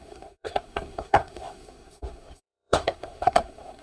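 Plastic drive-bay cover on a laptop's underside being pressed and clipped into place: a series of light, scattered clicks and taps, with two brief dropouts to silence.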